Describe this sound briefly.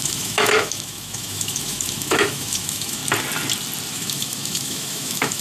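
Chopped shallots, garlic and ginger sizzling in oil in a wok while a spatula stirs and scrapes against the pan. A steady sizzle runs under the stirring.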